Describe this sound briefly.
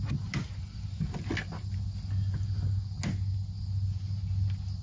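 Irregular sharp clicks and knocks, a handful of them loud, over a steady low hum and a steady high buzz.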